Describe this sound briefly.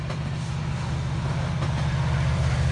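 GO Transit double-deck commuter train passing close by, its wheels clicking over the rails. It grows louder into a deep, steady diesel drone.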